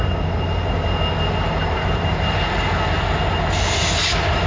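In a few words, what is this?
freight train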